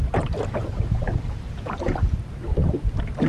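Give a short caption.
Small waves slapping irregularly against the hull of an aluminum fishing boat, over a steady low wind rumble on the microphone.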